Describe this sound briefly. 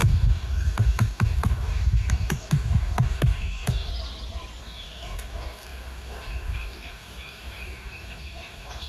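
A person climbing down into and moving about in a dirt pit.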